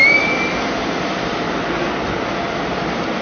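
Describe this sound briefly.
Taiwan Railway EMU500 electric multiple unit standing at the platform, its equipment giving a steady hum and hiss.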